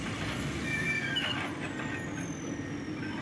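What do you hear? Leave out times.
Diesel engines of a Komatsu PC200 crawler excavator and a crawler bulldozer running under load, with short high metallic squeals coming and going throughout.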